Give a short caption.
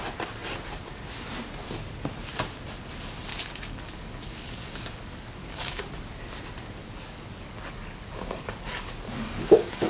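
Heavy black Stonehenge paper rustling and tapping as folded signatures are handled and sewn by hand with linen thread. Scattered short swishes and soft knocks.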